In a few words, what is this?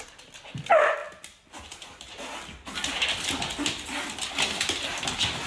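dog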